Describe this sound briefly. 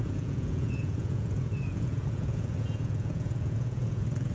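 Many motorcycle engines idling and pulling away together, a steady low drone of traffic moving off.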